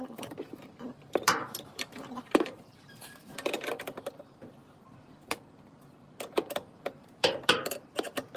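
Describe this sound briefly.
Plastic windshield cowl panel being handled and pressed into place around the wiper linkage: scattered sharp clicks, snaps and light knocks of plastic clips and trim.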